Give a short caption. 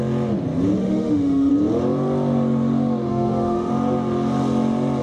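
Chevy mega truck's engine revving hard while driving through a mud pit.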